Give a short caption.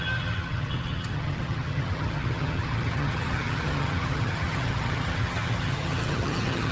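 Steady road traffic on a multi-lane city avenue.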